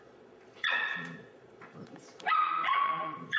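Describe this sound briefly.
Airedale terrier puppies play-fighting, giving short high-pitched barks and yips in a string of bursts.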